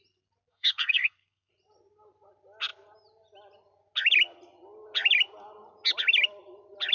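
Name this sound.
bulbul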